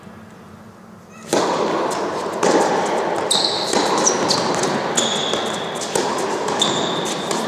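Tennis balls struck by rackets during a doubles rally in an indoor hall, starting with a sharp serve about a second in and followed by several more hits. Shoes squeak on the court surface in between, over a steady noisy background.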